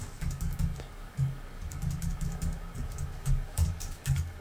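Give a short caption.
Typing on a computer keyboard: irregular runs of key clicks with short pauses.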